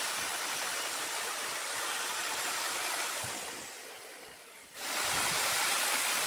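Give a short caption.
Electric chainsaw running and cutting into a thick block of wood, a dense steady saw noise.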